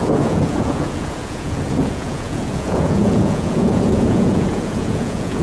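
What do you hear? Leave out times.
Steady rain with rolling thunder.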